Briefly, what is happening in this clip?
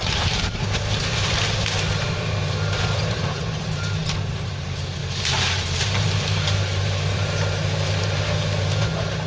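Komatsu PC360LC hydraulic excavator's diesel engine running steadily under load as its bucket tears into a wood-frame house.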